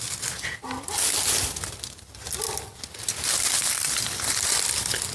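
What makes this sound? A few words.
footsteps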